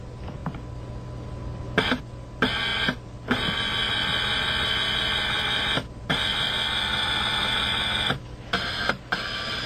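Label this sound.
buzzer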